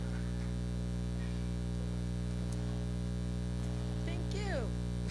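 Steady electrical mains hum, a low buzz made of several constant tones, with a faint voice briefly near the end.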